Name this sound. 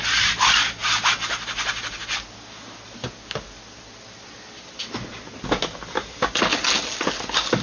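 rubbing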